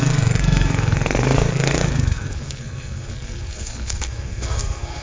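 Trials motorcycle engine revving for about two seconds, then running quieter with a steady low pulse, and a few sharp clicks near the end.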